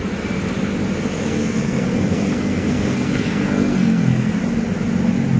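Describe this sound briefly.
Steady road traffic, with cars and motorcycles running past and a low engine hum that rises and falls.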